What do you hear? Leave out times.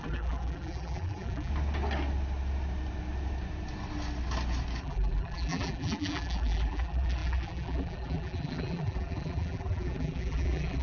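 Hitachi wheeled excavator's diesel engine running steadily under load.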